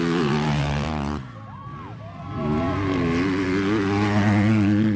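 Motocross bike engines revving hard as bikes pass, the pitch rising and falling. The sound drops away about one and a half seconds in, then builds again as another bike comes through.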